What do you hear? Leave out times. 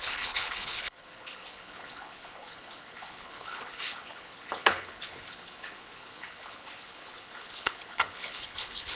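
Sandpaper worked by hand on a steel knife blank cut from a saw blade and clamped in a vise, rubbing back and forth in quick strokes.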